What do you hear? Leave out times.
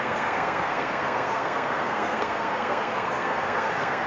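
Amtrak passenger train rolling slowly past at a distance: a steady rushing wheel-and-rail noise, with faint short high chirps scattered through it.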